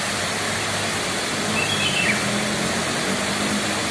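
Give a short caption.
Steady outdoor ambience.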